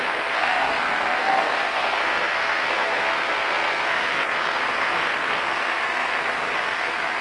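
Theatre audience applauding, with some laughter mixed in. It is a long, steady round that stops near the end.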